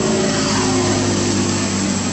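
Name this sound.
engine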